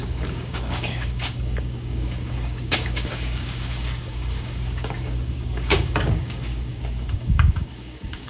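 A few scattered clicks and knocks of kitchen handling, with one duller thump, over a steady low hum.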